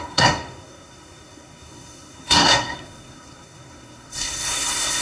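A couple of light knocks, then a sharp metal clink with a brief ring as the wire spider strainer hits the pan. About four seconds in, hot browned butter starts sizzling as boiled ravioli go into the frying pan.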